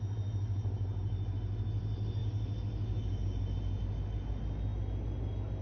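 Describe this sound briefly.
Express passenger train drawing into a station.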